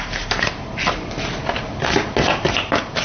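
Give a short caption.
A deck of tarot cards shuffled by hand: quick runs of crisp card flicks and snaps in three spells, with short pauses between them.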